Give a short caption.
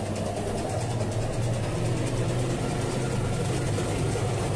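Commercial bakery dough mixer running steadily as it kneads a large bowl of bread dough, with a continuous low motor hum.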